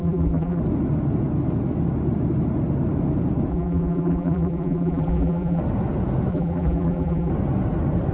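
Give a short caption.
Steady cabin drone of a Boeing 737-800 in flight: engine and airflow noise heard from an economy seat, mostly a low rumble.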